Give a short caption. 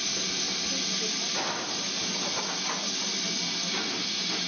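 GWR Modified Hall steam locomotive 6960 Raveningham Hall giving off a loud, steady hiss of escaping steam.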